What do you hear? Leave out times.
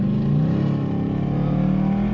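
Mercedes-Benz C63 AMG Black Series' 6.2-litre naturally aspirated V8 exhaust revving and accelerating in repeated bursts, its pitch climbing and dropping again and again.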